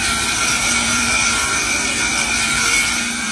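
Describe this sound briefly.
Angle grinder grinding a weld bead flush on an excavator boom's steel plate: a loud, steady grinding hiss with a held whine.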